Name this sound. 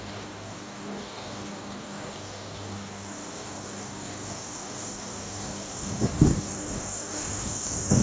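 insects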